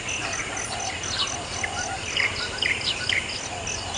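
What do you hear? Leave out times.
A steady chorus of insects, with a fast pulsed high trill that comes and goes, overlaid by many short, high bird chirps and twitters.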